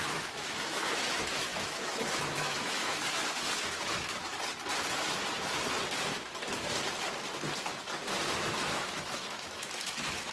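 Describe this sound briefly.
Broken plaster and brick rubble being gathered up by hand and dropped into a plastic builder's bag: a busy run of rustling, scraping and clattering, with a few louder knocks.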